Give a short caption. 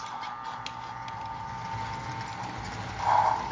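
American Flyer S gauge EP-5 model electric locomotive running along the track with its passenger cars.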